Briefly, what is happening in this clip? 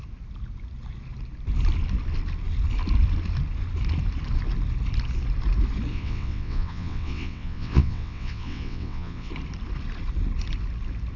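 Wind buffeting the microphone over water splashing and lapping around a kayak moving through choppy water.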